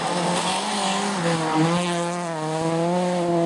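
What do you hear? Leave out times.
Rally car engine at high revs on a gravel stage as the car approaches and passes, its pitch dipping and wavering as the driver works the throttle.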